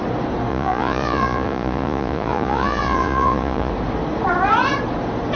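Domestic cat meowing faintly three times, each call rising in pitch like a question, so that it sounds like 'hello?'. A fourth call begins near the end.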